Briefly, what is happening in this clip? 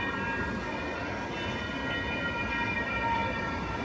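Sacramento RT light rail train running close past along the platform, a steady low rumble from its wheels and motors.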